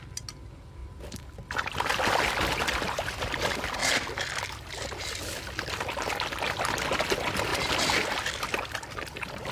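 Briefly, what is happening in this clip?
Water splashing and churning as a crowd of fish feed at the surface, snatching floating feed pellets.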